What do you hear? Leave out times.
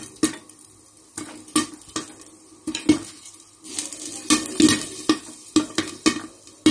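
Popcorn kernels popping in a pan covered with a glass lid.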